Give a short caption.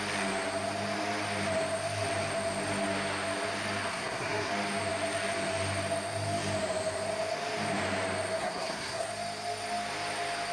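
Radio-controlled Phoenix model helicopter in flight: a steady, high motor whine with the drone of its spinning rotor blades, its pitch wavering slightly as it manoeuvres.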